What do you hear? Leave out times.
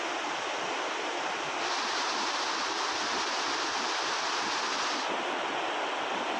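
Water pouring over a river weir.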